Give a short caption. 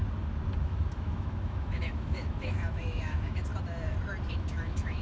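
Steady low rumble of a vehicle driving on a wet highway, its engine and tyre noise heard from inside the cabin, with faint, indistinct voices underneath.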